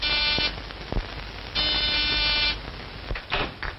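Electric door buzzer sounding twice: a short buzz, then a longer one of about a second. A click falls between them, and a sharp knock near the end is louder than either buzz.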